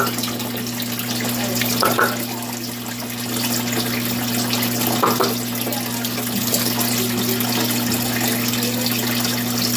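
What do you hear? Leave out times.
Steady running water over a low, even electrical hum, as from the water in a baby alligator's tank.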